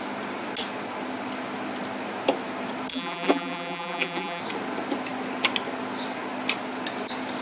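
Refrigerator defrost timer being turned with a screwdriver in its slot: a string of irregular sharp clicks, the loudest about half a second in and a little after two and a half seconds in. The timer is being turned to reset a refrigerator that has stopped running.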